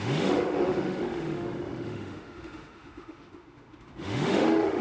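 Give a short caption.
A twin-turbo Coyote 5.0 V8 in a 2012 Mustang, running through long-tube headers and straight pipes, idles with three quick throttle blips.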